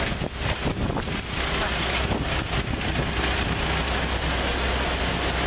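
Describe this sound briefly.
Steady low rumble of idling minibus engines.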